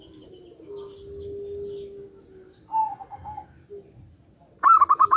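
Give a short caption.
Zebra dove (perkutut) singing.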